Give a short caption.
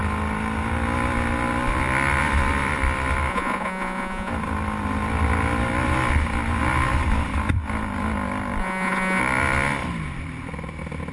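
Dirt bike engine revving up and down as the rider works the throttle, with several louder bursts of acceleration, over a low wind rumble on the helmet-mounted microphone.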